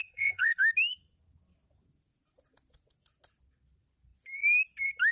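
Female white-rumped shama (murai batu) whistling the same short phrase twice, about four and a half seconds apart: a rising whistle, then a few quick clear slurred notes ending on a higher upslurred note.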